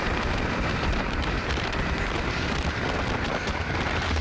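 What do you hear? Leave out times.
Loud, steady wind buffeting on the microphone of a moving motorcycle, with the motorcycle's engine running underneath.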